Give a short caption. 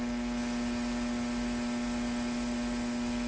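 Steady electrical hum: one strong low drone with a ladder of fainter higher overtones, unchanging throughout.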